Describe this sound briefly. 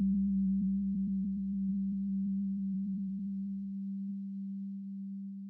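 One low, steady, pure tone that fades slowly away.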